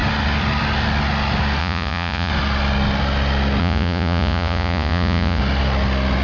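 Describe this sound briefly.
John Deere 5045 tractor's three-cylinder diesel engine running steadily under load while pulling a 16-disc harrow.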